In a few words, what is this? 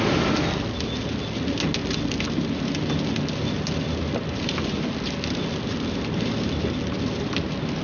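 rock salt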